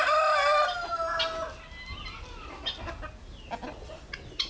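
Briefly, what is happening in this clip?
Roosters crowing.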